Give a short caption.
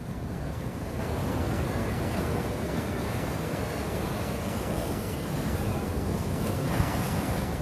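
Rough sea surf breaking and washing up a beach.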